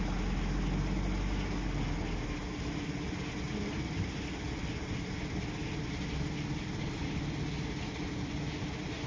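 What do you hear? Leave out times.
JCB 3DX backhoe loader's diesel engine running steadily while working the front loader, its note rising and easing at times as the bucket is raised and tipped.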